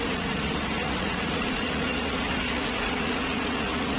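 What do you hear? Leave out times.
Cat 320B hydraulic excavator's diesel engine running steadily under work.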